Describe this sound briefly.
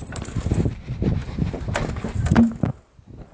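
Ice cubes clattering and rattling inside a plastic refrigerator ice bin as it is tipped and shaken out, with knocks of the plastic bin being handled.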